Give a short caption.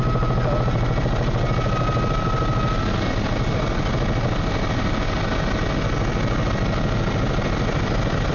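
Helicopter engine and rotor noise heard inside the cabin in flight: a steady, loud low drone, with faint high whistling tones that come and go.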